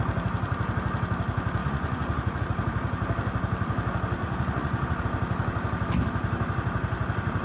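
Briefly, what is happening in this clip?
A few clicks.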